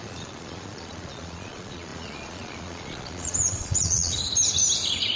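Songbirds chirping faintly, then about three seconds in one bird sings a loud phrase of quick notes falling in pitch, lasting about two seconds, over a brief low rumble.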